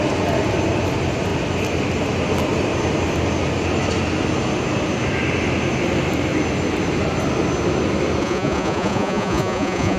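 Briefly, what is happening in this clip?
Steady rumbling ambience of a large train station hall, echoing under the roof, with a continuous low drone and no clear single event.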